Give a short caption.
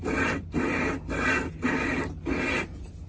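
A Yanmar SD50 sail drive's clutch cone being hand-lapped against its cup with a thin film of lapping compound, giving a gritty metal-on-metal rasping.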